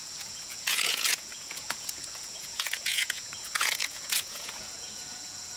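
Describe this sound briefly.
Husks being torn and stripped off fresh bamboo shoots by hand: irregular short, crisp tearing and snapping sounds, in clusters. Under them, a steady high drone of insects.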